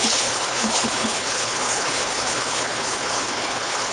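A few light clicks in the first second and a half, then a steady background hiss.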